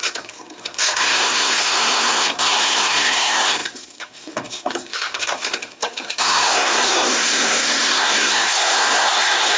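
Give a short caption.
Electric fillet knife running in three stretches, its reciprocating blades buzzing as they saw through lumps of expanding foam on a truck's floor pan. Short breaks with clicks and scraping come between the runs.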